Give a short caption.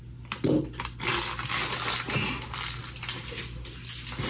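Plastic toy packaging rustling and crinkling as a small playset piece is unwrapped.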